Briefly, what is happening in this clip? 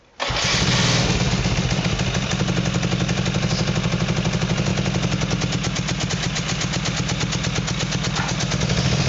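Small single-cylinder mini bike engine being started. It fires in several short bursts that die away again.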